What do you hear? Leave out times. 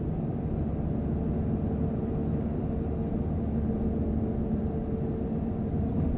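Steady low drone of a car driving, heard from inside the cabin: engine and tyre noise with a faint steady hum.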